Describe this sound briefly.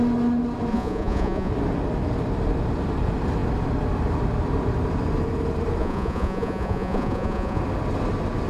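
Vehicle cabin at highway speed.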